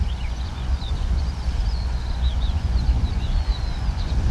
Streaming from a hedgerow in large intensively farmed fields near Halesworth, UK - Wind blowing through the bramble hedge, skylark background
Winds blow easily across these large unprotected fields, eroding the soil as they go. They gust through the low bramble hedges shivering leaves and prickly stems around the hidden microphones, sometimes briefly touching and knocking into them. When recording in person I would have been holding the mics rather than placing them out of sight inside the hedge. Streaming, where the equipment is left in place for 2 or 3 days, results in this kind of close, more physical relationship with the vegetation (birds and animals come much closer too, sometimes finding and examining the mics). It gives a very different sound perspective, a point of ear that would be impossible in the recordist's presence.
England, United Kingdom, 27 May 2021, 10:51